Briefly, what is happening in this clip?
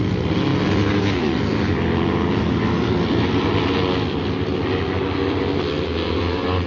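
Several dirt-track racing motorcycles running hard around a dirt oval, their engines overlapping and rising and falling in pitch as the riders throttle through the turns and down the straights.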